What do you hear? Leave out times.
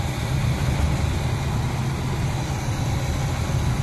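An RV's 454 V8 engine idling unevenly, its speed wandering up and down, with occasional sharp clicks. The engine has been running rough.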